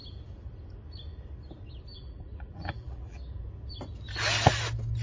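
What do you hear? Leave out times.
Cordless drill-driver run in short trigger bursts, tightening the hose clamps on the car's air intake.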